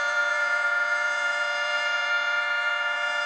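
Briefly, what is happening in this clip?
Federal Signal 3T22 omnidirectional three-tone outdoor warning siren sounding its steady alert signal: a loud, sustained chord that holds one pitch without rising or falling.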